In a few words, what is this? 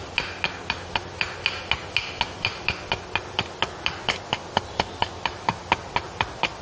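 hatchet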